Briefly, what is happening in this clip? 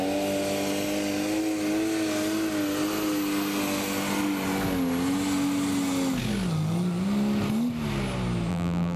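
Allis-Chalmers pulling tractor's engine at full power, dragging a weight-transfer sled down the track.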